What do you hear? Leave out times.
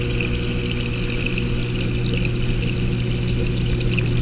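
Steady hum of a saltwater aquarium's pump and circulating water, heard underwater through the camera's housing, with a light crackle over it.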